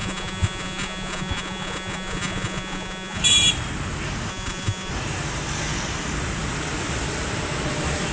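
Steady low hum of distant road traffic. About three seconds in, a brief loud high-pitched beep cuts through it.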